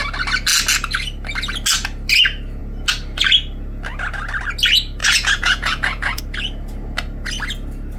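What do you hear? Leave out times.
Pet budgerigars chirping and squawking in short, irregular calls with bursts of rapid chatter, the excited calling of budgies greeting their owner.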